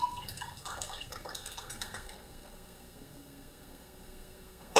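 Canned coffee poured into a ceramic mug: liquid trickling and dripping into the cup, dying away about two and a half seconds in.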